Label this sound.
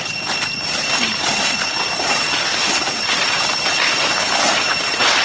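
dry leaves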